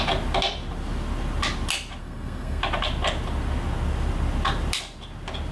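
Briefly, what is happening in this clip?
A 5 newton-metre preset torque wrench clicking as it reaches its set torque on the handlebar stem faceplate bolts, which are tightened in turn in a crisscross.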